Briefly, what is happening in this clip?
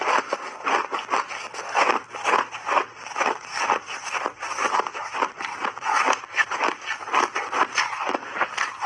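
Close-miked chewing of big chunks of refrozen ice: a dense, unbroken run of sharp crunches and crackles as the ice breaks between the teeth.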